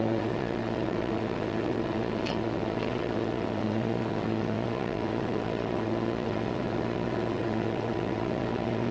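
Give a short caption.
John Deere 17G mini excavator's diesel engine running at a steady speed, with a few light clicks.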